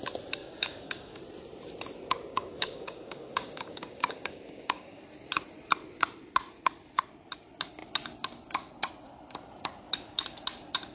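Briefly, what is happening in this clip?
Curry base of onions and chili powder frying in a metal pan, with a steady sizzle.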